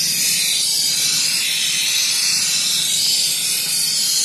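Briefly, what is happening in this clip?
Steady hiss from a handheld steamer's jet melting frost and ice off a freezer's evaporator coils.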